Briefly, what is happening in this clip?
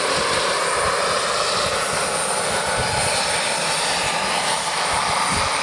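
Radio-controlled scale model helicopter in flight: a steady motor and rotor sound with a high whine, its pitch sliding up and down as the helicopter manoeuvres.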